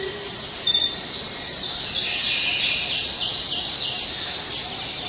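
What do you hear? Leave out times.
Rainforest ambience.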